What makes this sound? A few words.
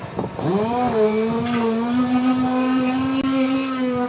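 orbital sander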